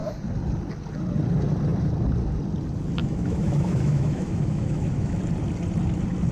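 Fishing boat under way at sea: a steady low engine hum with wind and water noise.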